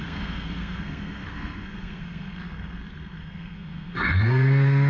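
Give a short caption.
A steady rushing noise from a Hobbyking Bixler powered glider in flight.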